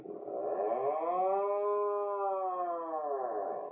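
Recorded seabird call played back: one long, drawn-out call that rises in pitch and falls again, lasting nearly four seconds.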